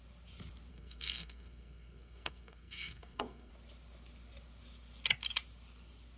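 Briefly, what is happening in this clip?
Small metal tools and bolts clinking and clicking now and then as they are handled.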